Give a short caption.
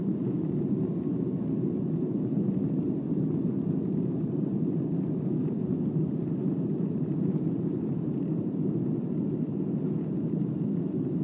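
Deep, steady cabin rumble of a Boeing 777-200 taxiing on its twin jet engines at low power, heard from inside the passenger cabin.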